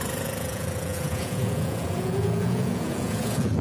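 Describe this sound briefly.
Engine and road noise of a motor vehicle heard from on board while it drives along, the engine note rising and falling with speed over a steady rush of wind and tyres.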